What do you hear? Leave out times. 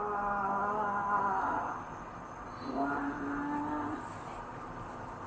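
A woman's voice humming two long, steady notes.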